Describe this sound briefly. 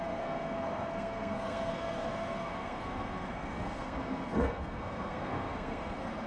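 Onboard running sound of a JR 201 series electric train, heard inside a MoHa 200 motor car, which carries no chopper equipment, so there is no chopper whine: steady motor and wheel noise with a couple of sharp clicks from the rails.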